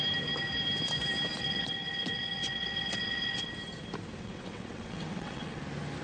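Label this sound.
bell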